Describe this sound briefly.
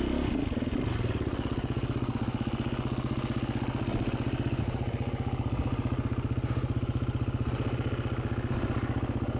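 GasGas 350 dirt bike's single-cylinder four-stroke engine running steadily at low trail speed.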